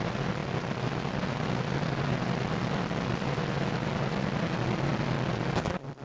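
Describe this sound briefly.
Lo-fi harsh noise playing from a cut 5-inch plastic disc on an EZ Record Maker turntable: a loud, dense wall of noise over a low hum.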